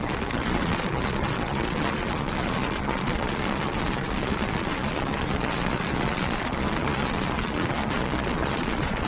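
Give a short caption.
Express passenger train running at speed, heard from an open coach doorway: a loud, steady rush of wind on the microphone over the train's running noise.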